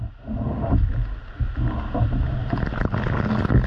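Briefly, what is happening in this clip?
Heavy tropical downpour heard through a GoPro's microphone.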